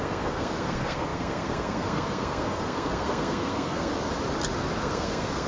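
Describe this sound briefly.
Ocean surf breaking and washing up a sandy beach in a steady rush, with wind buffeting the microphone.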